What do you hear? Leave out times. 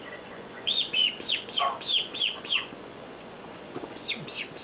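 Bird-like chirping whistles.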